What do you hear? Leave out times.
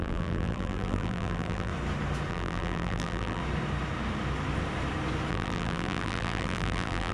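DAF XF truck's diesel engine running steadily as the truck rolls slowly across the yard, with a few brief clicks and knocks.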